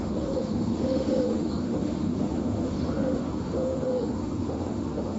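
A pigeon cooing in a repeated rhythmic phrase: several short low coos, then a longer drawn-out coo every few seconds. Underneath is a steady low background hiss, with a few faint high chirps from another small bird.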